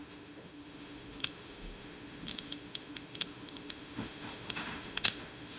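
Thin cured-resin supports of a 3D-printed miniature base snapping as they are broken off by hand: a series of small sharp cracks, loudest about five seconds in, over a low steady hum.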